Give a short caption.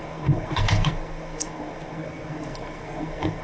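Computer keyboard being typed on.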